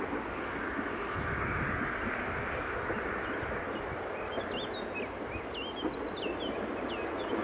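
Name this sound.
bird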